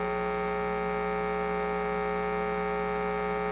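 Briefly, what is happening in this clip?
Radio-frequency interference coming out of powered speakers while an HF amplifier transmits on 20 meters at about 400 watts. It is a steady, buzzy hum that starts abruptly as the transmission begins. It is the sign of the transmitter's RF getting into the speakers' audio.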